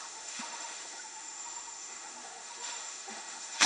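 A steady high-pitched insect drone in the trees, over a faint background hiss. A single sharp crack comes near the end.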